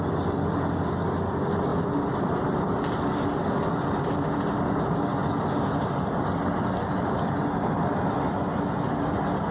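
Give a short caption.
Steady road noise heard from inside a moving car at highway speed: tyres rumbling on the pavement with a low engine hum.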